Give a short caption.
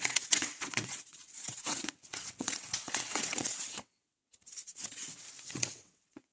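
A cardboard postal parcel and its paper wrapping being torn open by hand.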